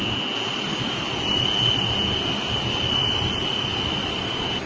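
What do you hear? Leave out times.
Glass tempering furnace running with a loud, steady rush of air and low rumble.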